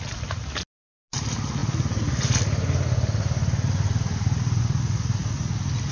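A low, steady engine rumble with a thin, steady high whine above it. The sound drops out completely for about half a second near the start.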